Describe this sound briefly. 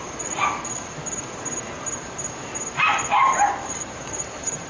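Dogs barking in short bursts.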